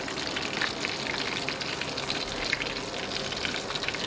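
Whole fish deep-frying in a wok full of hot oil: a steady, dense crackle and sizzle of popping bubbles.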